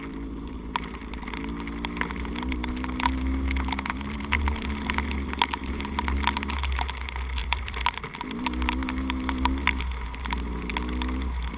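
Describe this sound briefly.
Two-stroke 300 cc enduro dirt bike engine under way, revving up and falling back again and again through the throttle and gear changes. Low wind rumble on the microphone and frequent sharp ticks run under the engine.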